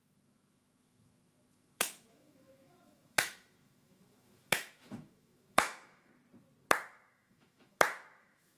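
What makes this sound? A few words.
hand clap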